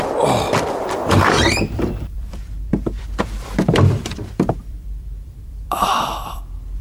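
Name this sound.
thunk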